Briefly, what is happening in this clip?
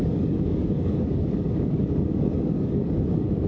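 Steady low cabin noise of an Airbus A319 climbing after takeoff: engine and airflow rumble heard from inside the passenger cabin, even in level throughout.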